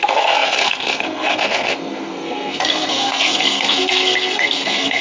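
A drink being stirred in a glass, with rapid clinks against the glass: a dense clatter over the first two seconds, then a steadier run of quick ringing clinks from about three seconds in.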